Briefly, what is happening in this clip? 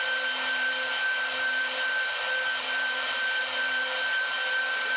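Multi-head CNC router's spindles carving wood: a steady high-pitched whine over a constant hiss of the bits cutting, running unchanged throughout.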